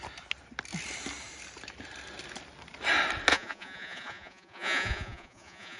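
A mountain biker breathing hard on a steep climb, with two loud breaths about two and a half and four and a half seconds in, over a few faint clicks.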